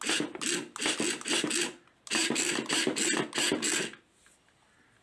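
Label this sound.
RC car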